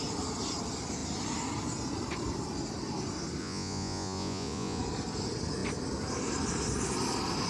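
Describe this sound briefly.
Propane roofing torches burning steadily with a rushing hiss as they heat modified-bitumen roll roofing being torched down.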